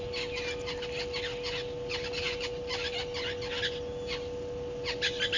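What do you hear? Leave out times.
Brown-headed parrot calling: rapid series of harsh, shrill squawking notes in bouts.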